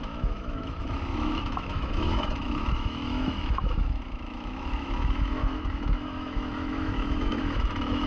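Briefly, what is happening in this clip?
Dirt bike engine running at low trail speed, revs rising and falling as the rider picks through rocks. Scattered knocks and clatter from the bike jolting over the rough ground.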